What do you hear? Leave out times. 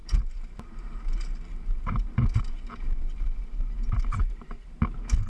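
Mountain bike riding fast down a rough dirt trail, heard from on the bike: a steady low wind rumble on the microphone, with irregular knocks and rattles as the bike hits bumps.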